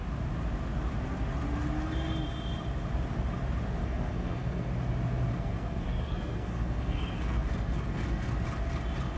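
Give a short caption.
Indian Railways WDG3A diesel locomotive, with its ALCo 251 16-cylinder engine, chugging under power as it hauls a passenger train towards the listener.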